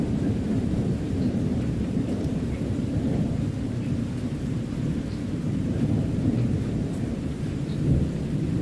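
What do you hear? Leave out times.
Thunder rolling.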